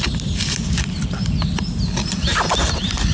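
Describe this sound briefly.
Knife tip cutting into the bowl of a small hand-carved wooden spoon: a series of short, sharp clicks and scrapes as the blade digs out the wood.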